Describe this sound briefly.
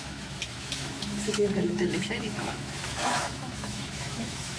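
Indistinct, low chatter of passengers inside a moving cable-car gondola over a steady low hum.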